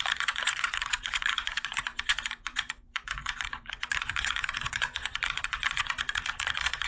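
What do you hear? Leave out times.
Continuous typing on a Keychron K4 mechanical keyboard with Gateron Yellow linear switches and stock ABS keycaps: a dense run of key clacks with a few brief pauses.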